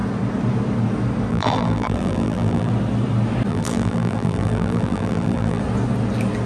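A few sharp clinks and knocks of kitchenware being handled, the loudest about one and a half seconds in, over a steady low hum.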